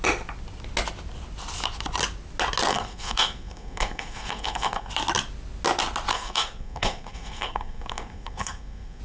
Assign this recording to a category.
Sound effects > Objects / House appliances